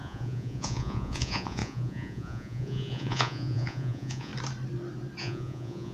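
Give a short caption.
A small cardboard product box handled in the hands, giving a scatter of light, irregular clicks and taps as the fingers grip and turn it, over a steady low hum.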